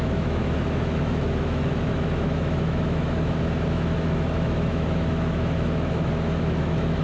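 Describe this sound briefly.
Single-engine piston airplane's engine and propeller droning steadily in cruise, heard inside the cockpit as an even hum with a low pitched note.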